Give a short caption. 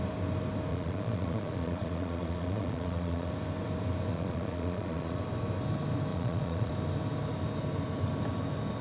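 Laser engraving machine running while it cuts MDF.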